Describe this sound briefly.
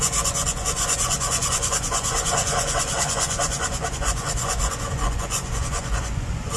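Sharpie Cosmic Color fine-point permanent marker tip rubbing on the paper of a colouring book in quick back-and-forth strokes, colouring in a shape.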